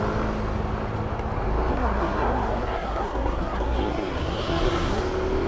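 Yamaha Mio i 125 scooter's single-cylinder engine pulling away and gathering speed, with wind rumbling heavily on the microphone from about one and a half seconds in. A faint whine rises slowly near the end as the speed builds.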